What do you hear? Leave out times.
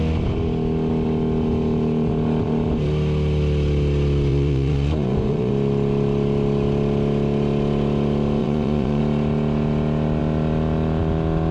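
Vintage racing motorcycle engine running hard, heard from onboard the bike.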